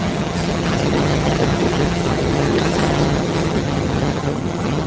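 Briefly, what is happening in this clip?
An R62A New York subway train passes close along the platform, its wheels running on the rails.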